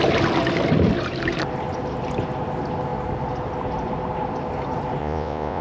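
Water splashing and lapping against a bass boat's hull, with a sharp thump about half a second in. After that the water sounds go quieter over a faint steady hum.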